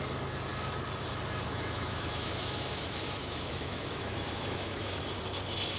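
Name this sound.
diesel locomotive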